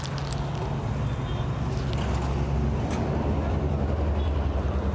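Low engine rumble of a motor vehicle running close by in street traffic, growing a little louder about halfway through, with a few faint clicks.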